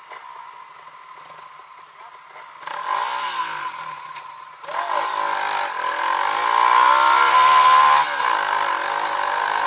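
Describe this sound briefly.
Dirt bike engine faintly idling.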